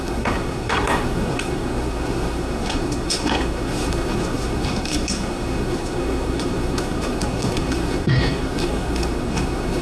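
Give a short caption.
Scattered clicks, taps and knocks of hands and a small screwdriver on a laptop's opened screen assembly as the LCD panel's side mounting screws are taken out.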